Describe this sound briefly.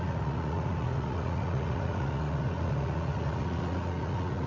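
Farm tractor engine running steadily with a low, even drone as it pulls a disc harrow through the field, heard from inside the tractor cab.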